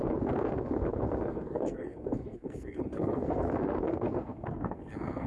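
Wind rumbling and buffeting on the microphone in irregular gusts, with faint indistinct voices under it.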